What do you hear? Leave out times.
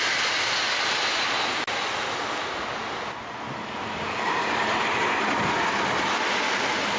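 A JR limited-express electric train passes at speed.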